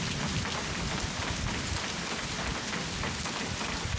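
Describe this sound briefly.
Steady rain falling.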